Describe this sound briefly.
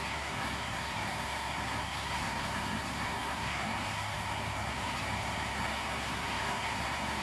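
Six-cylinder Cummins ISM diesel engine of a bucket truck running steadily while its aerial boom is lowered, with a continuous tone under the engine. A few short high chirps come and go.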